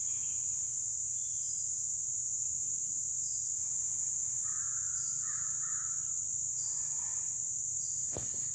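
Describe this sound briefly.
Steady high-pitched chorus of insects in summer woods, unbroken throughout.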